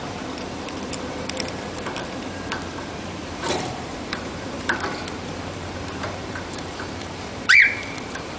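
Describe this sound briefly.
Cockatiel nibbling and working at a wooden cage toy with its beak, making scattered small clicks and taps.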